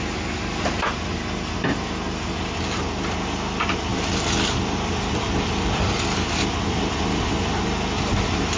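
Plastering trowel working wet plaster along a perforated metal corner bead: two sharp clicks about a second and two seconds in, then a few short scraping swishes as the trowel is drawn across the wall, over a steady low hum.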